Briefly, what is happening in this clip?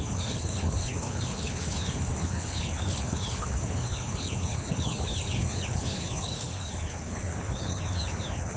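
Birds chirping outdoors: many short, quick chirps that fall in pitch, over a steady high drone and a low rumble.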